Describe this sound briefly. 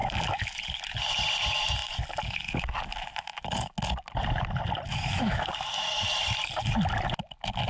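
Scuba diver breathing through a regulator underwater, heard through the camera housing.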